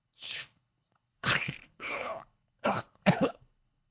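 A man coughing: a short breath, then two drawn-out rough coughs, then two sharp coughs in quick succession near the end.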